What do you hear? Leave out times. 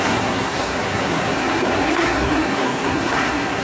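Robot vacuum cleaner running, a steady motor and brush whir.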